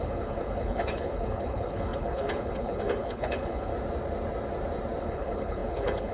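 Simulated diesel engine sound from the sound module of a 1/14 JZModel CAT 745D RC articulated dump truck, idling steadily through the model's small speaker. A few light clicks come between about a half and three and a half seconds in, and once more near the end.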